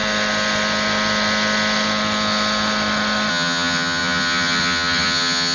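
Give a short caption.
Thunder Tiger Raptor 90 nitro RC helicopter hovering low: a steady high-pitched whine from its glow engine and rotors.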